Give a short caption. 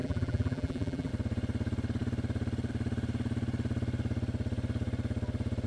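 Small vehicle engine running steadily at low speed while moving along a dirt trail.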